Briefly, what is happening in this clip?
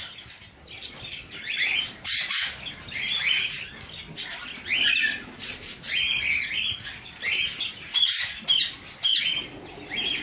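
Young Alexandrine parakeets giving many short chirps and squawks, mixed with frequent sharp clicks and taps.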